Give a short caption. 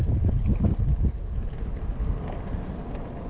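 Wind rumbling over the microphone of a camera on a moving road bike, with tyre and drivetrain noise underneath. A brighter hiss rises and falls away several times.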